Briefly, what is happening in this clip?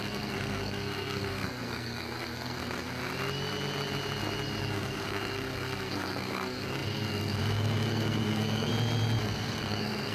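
FPV quadcopter's electric motors and propellers whining in flight, heard from the camera on board.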